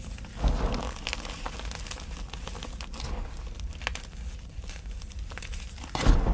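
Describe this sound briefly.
Hands squeezing and crumbling loose crushed gym chalk.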